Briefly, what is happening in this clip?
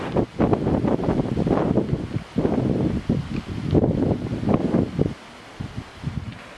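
Muddy, silt-laden water pouring off a rock ledge and rushing over boulders: a steady rush.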